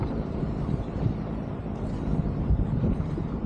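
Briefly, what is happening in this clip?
Wind buffeting the microphone over the steady low drone of a motor cruiser's engine running under way.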